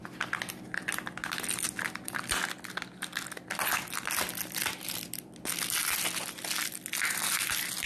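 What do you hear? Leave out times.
Plastic wrapping crinkling and rustling in dense crackly bursts as a small clear Kinder Joy toy packet is handled and opened.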